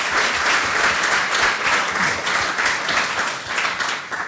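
Audience applauding, many hands clapping; the applause dies away near the end.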